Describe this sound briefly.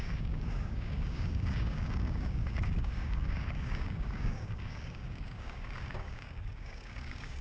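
Wind rumbling on a helmet-mounted camera's microphone over the crunch and rattle of mountain-bike tyres rolling fast down a dirt trail, with scattered clicks from small stones.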